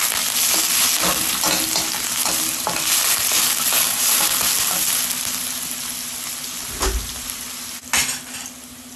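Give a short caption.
Food frying in a hot pan and being stirred, with short knocks and scrapes against the pan.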